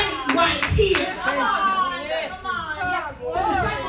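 Hand clapping, about three claps a second, that stops about a second in, followed by a voice over a microphone calling out with no words the recogniser could catch.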